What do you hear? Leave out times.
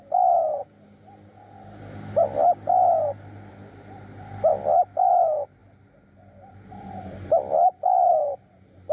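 Spotted dove cooing.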